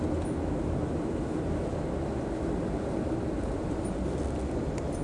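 Steady road and engine noise of a car driving, heard from inside the moving car, cutting off abruptly near the end.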